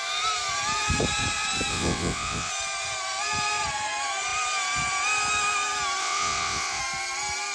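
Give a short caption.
Small FPV quadcopter with ducted, guarded propellers hovering close by: a steady whine of several tones from the motors and props, wavering up and down in pitch as the throttle is constantly corrected to hold the hover.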